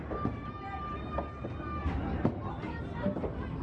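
Skee-Ball balls rolling up the lanes and knocking into the scoring rings, over a low rumble of arcade din. A steady pitched tone holds for almost two seconds in the first half, and voices chatter in the background.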